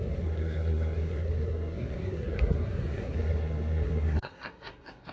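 Car driving, with engine and road noise heard from inside the cabin: a steady low rumble with a steady hum over it. About four seconds in it cuts off suddenly to a quieter outdoor scene with a few sharp clicks.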